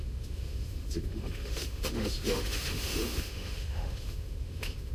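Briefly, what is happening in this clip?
Low, indistinct talk under a steady low rumble, with scattered short clicks and taps from rods and reels being handled.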